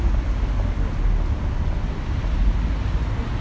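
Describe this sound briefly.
Wet city street ambience: a steady hiss of rain and traffic on wet pavement over a low, uneven rumble.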